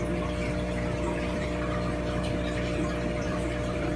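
Steady hum of aquarium pump and filter equipment, made of several low tones, with water faintly trickling and bubbling over it.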